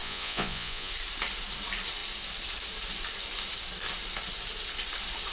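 A wooden spoon stirs pork-and-blood stew (dinuguan) in a pot, scraping against the pot several times over a steady sizzle as the blood sauce cooks down.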